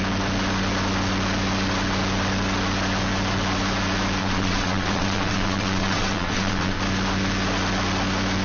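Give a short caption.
Ultralight aircraft's engine and propeller running at steady cruise power in flight, an unchanging drone with a constant hiss over it.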